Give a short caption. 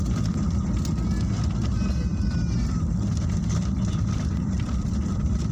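Steady low rumble of an airliner's engines and airflow, heard from inside the passenger cabin as the plane taxis.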